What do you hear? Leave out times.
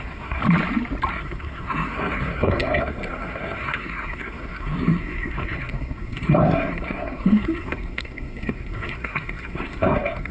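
Muffled water moving around a camera held underwater, sloshing and gurgling.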